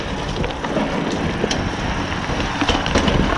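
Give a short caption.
Specialized Rockhopper hardtail mountain bike ridden along a trail: steady tyre rumble broken by frequent clicks and rattles over bumps.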